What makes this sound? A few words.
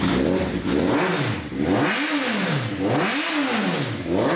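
motorcycle engine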